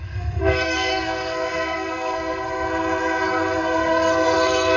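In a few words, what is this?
train horn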